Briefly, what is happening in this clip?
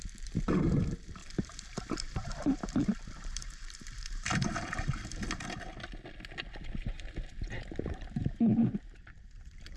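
Water gurgling and sloshing in irregular surges, with scattered short clicks.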